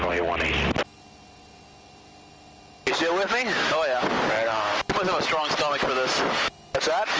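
Voices over the aircraft radio and intercom, cutting in and out abruptly as transmissions key on and off. In the gap a little over half a second in, only a faint steady engine drone comes through the headset feed.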